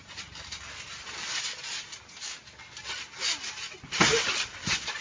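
Scuffing and rustling of two boys wrestling on a trampoline mat, with a loud thud about four seconds in as one is thrown down onto the trampoline and a smaller thud just after.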